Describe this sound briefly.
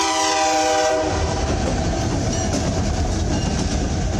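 Norfolk Southern diesel locomotives running light.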